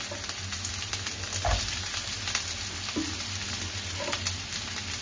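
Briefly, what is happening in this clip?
Sliced onions, garlic and ginger sizzling in hot oil in a wok, a steady hiss full of fine crackles, with a steady low hum underneath.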